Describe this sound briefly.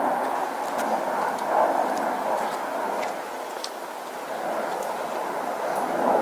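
A dog whimpering and panting.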